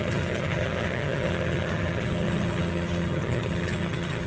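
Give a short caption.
Steady mechanical hum holding a few constant tones, unchanging throughout.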